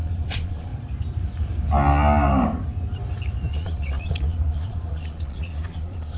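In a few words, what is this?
cow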